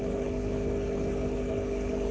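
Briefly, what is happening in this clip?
Aquarium aeration running steadily: an air pump hums with a constant tone while air bubbles up through the tank.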